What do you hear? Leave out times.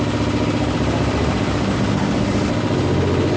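Piston air compressor running with a steady pulsing hum.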